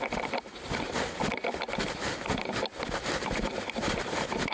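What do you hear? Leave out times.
Continuous dense rattling and rubbing: the loose action camera, its mount broken, is jostled and scraped against its covering as the mountain bike is ridden over rough ground.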